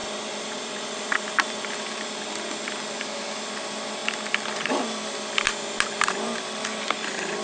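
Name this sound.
plastic parts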